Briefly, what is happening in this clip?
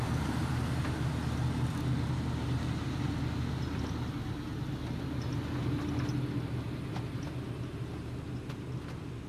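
First-generation Toyota Tundra pickup driving past on a dirt track, engine running with tyre noise.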